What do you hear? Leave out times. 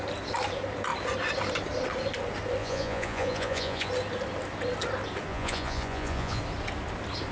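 Close-up eating sounds of crispy fried salmon and raw vegetables: crunching, chewing and small mouth smacks, heard as a quick, irregular string of sharp clicks and crackles.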